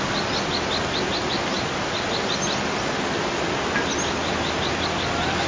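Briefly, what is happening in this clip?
Rural outdoor ambience.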